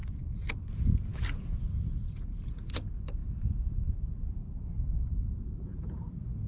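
Wind rumbling on the microphone, broken by two sharp clicks, about one second and two and a half seconds in, and a brief rustle between them.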